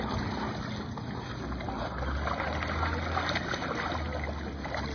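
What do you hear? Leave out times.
Dogs wading and swimming in shallow lake water.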